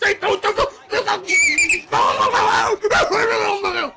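A man's excited vocal exclamations: a quick run of short 'oh' cries, then a long strained shout. About one and a half seconds in there is a brief shrill, wavering squeal.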